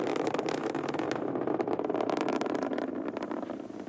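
Ariane 5 rocket climbing after liftoff: the steady roar of its main engine and solid boosters, full of dense crackle.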